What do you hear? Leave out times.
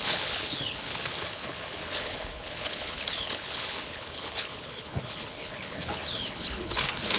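African elephant browsing on a tree: leafy branches rustling and twigs snapping.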